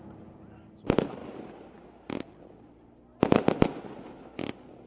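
Fireworks going off: a string of sharp bangs, with a double crack about a second in, a single one, a quick run of four, then one more.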